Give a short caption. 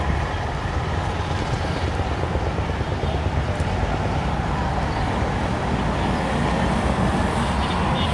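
Diesel locomotive hauling a passenger train, approaching along the track with a steady low rumble of engine and wheels on the rails.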